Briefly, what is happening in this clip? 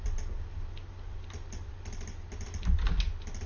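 Computer keyboard keystrokes and mouse clicks, scattered and irregular, some with a dull thud through the desk.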